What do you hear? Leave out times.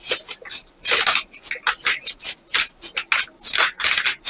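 A sheet of origami paper rustling and crinkling as fingers fold and crease it, in irregular bursts with short pauses between them.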